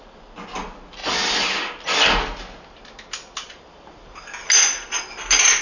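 Cordless drill-driver run in several short bursts while working on the gas range's burner bases, with a couple of sharp metal clicks in between.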